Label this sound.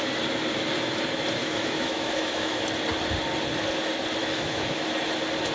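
scraping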